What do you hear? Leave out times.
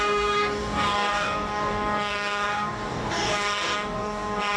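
Tractor horns honking in protest: long held blasts at a few different pitches.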